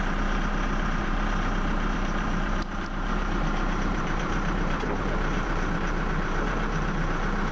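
Case 580N backhoe's four-cylinder diesel engine idling steadily after being started for the day, heard from inside the cab.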